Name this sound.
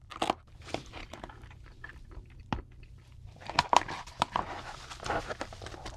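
crab eating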